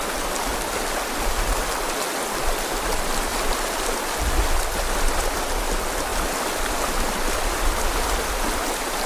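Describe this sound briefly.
Shallow creek running and rippling over a rocky bed, a steady rush of water, with intermittent low rumbles.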